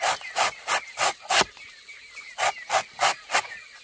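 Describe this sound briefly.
A blade chopping into a green bamboo log, in quick bursts of three to six sharp blows with short pauses between. Before that come lighter, scattered taps.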